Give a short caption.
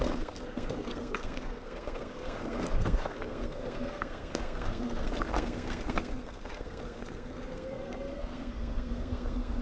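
Mountain bike riding over a dirt trail: a steady hum over low rumble, with scattered sharp knocks and rattles from bumps.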